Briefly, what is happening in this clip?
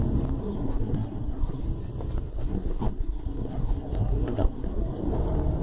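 A long-distance double-decker coach's diesel engine idling with a steady low rumble, a few faint clicks and knocks over it.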